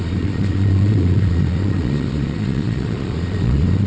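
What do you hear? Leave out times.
Wasps buzzing close to the nest, a low wavering drone that swells and fades as they fly past, muffled.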